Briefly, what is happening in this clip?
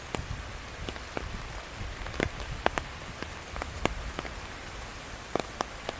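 Light rain falling on a garden's leaves and lawn: a steady soft patter with irregular sharp taps of single drops landing close by.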